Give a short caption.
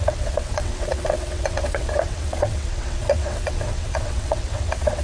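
Screwdriver turning a screw and metal parts being handled as the lens assembly is fitted back into a painted metal sport mirror head: a string of small, irregular clicks and ticks, over a low steady hum.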